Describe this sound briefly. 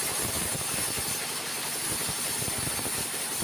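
Engine-driven band sawmill running steadily: a continuous engine hum under a high hiss from the saw.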